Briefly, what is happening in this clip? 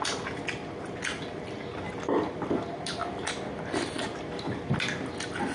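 Close-up eating sounds: chewing with wet mouth clicks and smacks while rice and curry are eaten by hand.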